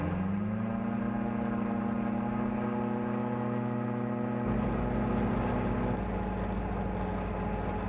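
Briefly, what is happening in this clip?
Streak Shadow microlight's engine heard from the cockpit.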